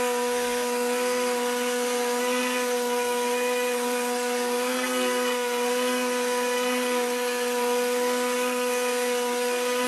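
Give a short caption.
A Blendtec blender motor runs steadily on high.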